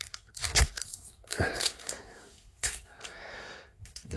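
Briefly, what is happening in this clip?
Ration packaging crinkling and tearing as a coffee packet is got out and opened. It comes in irregular bursts.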